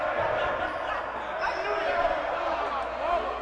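Basketballs bouncing on a hardwood gym floor under the overlapping chatter and laughter of a group of young men.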